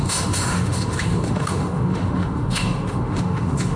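Boiled crawfish being shelled and eaten: a scatter of small, irregular cracks and clicks of shell breaking, with chewing.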